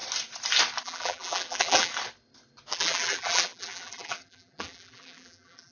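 A foil trading-card pack being torn open and its wrapper crinkled in the hands, in two spells of crackling, the second tailing off fainter. A single short click follows near the end.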